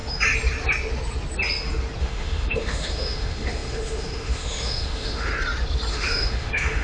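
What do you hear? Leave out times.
Propeller of an electric narrowboat churning water in a steady low rush inside a brick canal tunnel, with a faint steady hum and scattered short, high chirp-like sounds.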